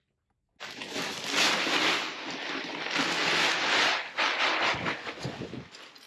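Bruised barley pouring from a sack into a metal feeder: a steady rushing hiss of grain that starts suddenly about half a second in and swells and eases as it pours.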